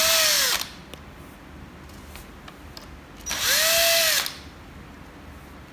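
Cordless drill-driver backing screws out of an aluminium lamp end cap, in two short runs about three seconds apart. Each run's motor whine rises and then falls in pitch.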